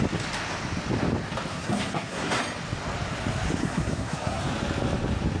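Road traffic passing on a wet, slushy street, tyres hissing on the wet road, with wind buffeting the microphone.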